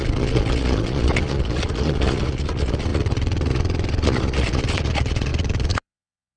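ATV engine running steadily as it drives along, with frequent small knocks and rattles over the engine note; the sound cuts off abruptly near the end.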